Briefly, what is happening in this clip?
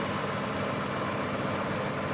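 Semi truck's diesel engine idling with a steady, even hum.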